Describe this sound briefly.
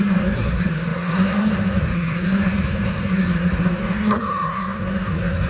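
Brushless motors and propellers of an iFlight Nazgul 5 FPV quadcopter buzzing steadily, heard from the GoPro mounted on the drone, with the pitch wavering as the throttle changes.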